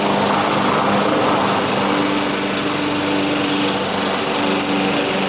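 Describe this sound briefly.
Steady drone of a distant aircraft engine over an even background hiss, starting abruptly and holding level throughout.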